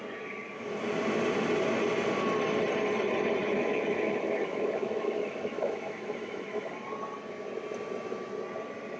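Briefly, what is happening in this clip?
Air-assist and exhaust fans running on a diode laser engraver while it cuts EVA foam.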